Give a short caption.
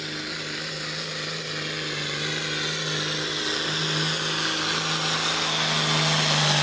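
Turbocharged diesel engine of a John Deere light super stock pulling tractor running flat out under load as it drags a weight sled, with a high turbo whine over the engine note. It grows louder.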